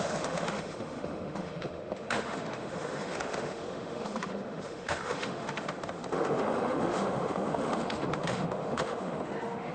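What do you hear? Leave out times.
Skateboard wheels rolling over concrete, broken by sharp wooden clacks of tail pops and board landings.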